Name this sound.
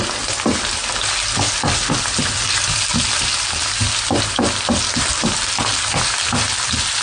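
frying food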